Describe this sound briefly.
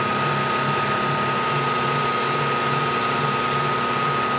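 Milling machine running steadily with a high whine while a face-milling cutter takes a pass across a metal block, squaring up its sides.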